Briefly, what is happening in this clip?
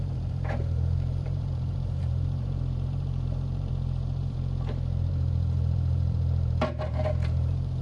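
CAT 303C CR mini excavator's diesel engine running steadily, with scattered knocks and clanks.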